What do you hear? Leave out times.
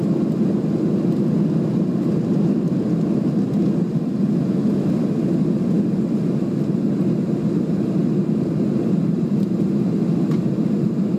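Cabin noise of a Boeing 737 jet airliner at takeoff power during liftoff and the initial climb: the engines and rushing air make a loud, steady, low-pitched noise that does not change.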